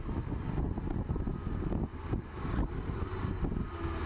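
Yamaha XJ600 Diversion's inline-four engine running under way, mixed with the low rumble of riding wind on the microphone.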